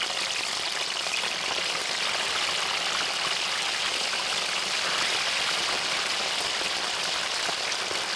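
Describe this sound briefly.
Pieces of fish deep-frying in a wok of hot oil: a loud, steady sizzle with constant fine crackling.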